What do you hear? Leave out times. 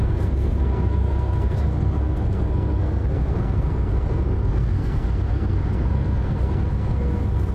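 Steady low road and engine rumble heard inside a passenger van's cabin as it drives at road speed, with a thin steady whine above it.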